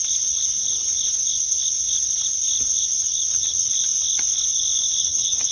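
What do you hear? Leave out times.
Night insect chorus: a steady, high, unbroken trill, with a lower call pulsing quickly and evenly beneath it.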